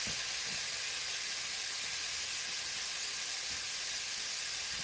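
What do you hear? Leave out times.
Steak searing in hot butter in a pan: a steady sizzle.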